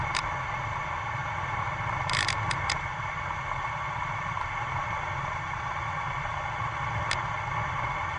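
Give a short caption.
Steady wind and road rumble picked up by a camera riding on a road bicycle at speed, with a handful of short sharp clicks and rattles scattered through it.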